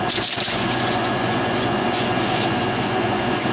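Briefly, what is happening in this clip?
Foil booster-pack wrapper crinkling and tearing as a Magic.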